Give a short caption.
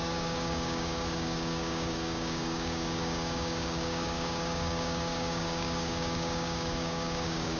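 The engine of an EZ Decathlon radio-controlled model airplane running steadily in flight with its propeller spinning, heard up close from on board the plane.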